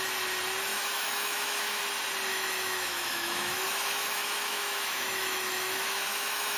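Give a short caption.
Corded electric drill in a drill stand running steadily while peck drilling a 4 mm pilot hole through two clamped 10 mm aluminium plates.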